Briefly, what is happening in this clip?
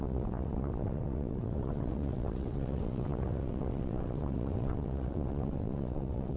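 Steady, loud wind buffeting the camera microphone as a skier moves downhill on a selfie-stick camera.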